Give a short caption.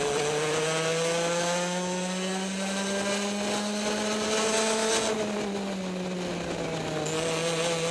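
Onboard sound of an Easykart's two-stroke racing kart engine at race pace.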